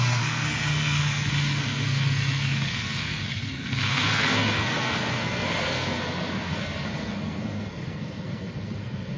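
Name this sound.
airplane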